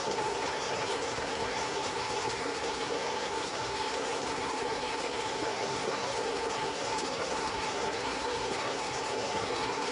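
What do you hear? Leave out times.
Chicken adobo simmering in a pan on an induction cooktop: a steady bubbling hiss with a constant hum underneath.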